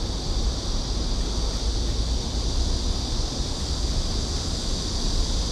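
Wind buffeting the action-camera microphone: a steady, unsteady low rumble with an even high hiss above it.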